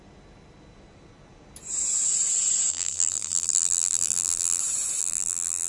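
Handheld fiber laser welding gun welding thin sheet metal: a click about one and a half seconds in, then a loud, steady high-pitched hiss with a thin whine running through it, easing off near the end.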